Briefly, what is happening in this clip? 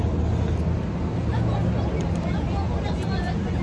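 A low, steady background rumble with faint voices chattering.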